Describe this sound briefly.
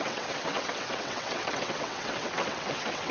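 Steady rain pattering, an even hiss of drops.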